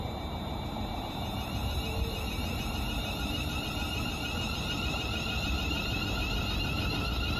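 Class 350 Desiro electric multiple units pulling away from a standstill: a high electric traction whine of several steady tones over a low rumble, growing louder as the train moves off.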